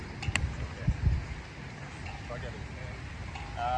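Wind buffeting the microphone in gusts, strongest about a second in, with faint men's voices talking in the background and one sharp click about half a second in.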